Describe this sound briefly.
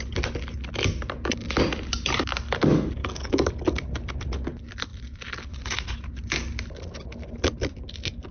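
Shattered back glass of an iPhone 12 Pro, loosened by a laser, being scraped and picked off the phone with a small hand tool.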